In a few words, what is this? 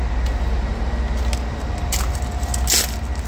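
background noise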